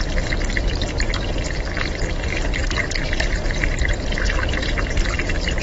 Redwood creek, Oakland hills, Bay Area, Ca
creek in the Redwood park can be barely heard after very dry weather of this year in the Bay Area / La Nina effect, interesting is to compare a sound of a same creek / same spot from February last year after unusually wet weather / El Nino effect